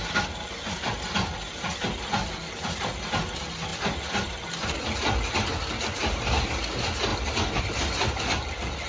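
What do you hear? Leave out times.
Screw-shell forming machine running with a steady, fast metallic clatter from its gears and feed mechanism and a low hum underneath.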